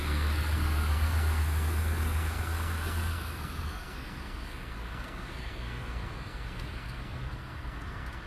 cologne, barbarossaplatz, verkehrszufluss pfälzer strasse
strassen- und bahnverkehr am stärksten befahrenen platz von köln - aufname morgens
soundmap nrw: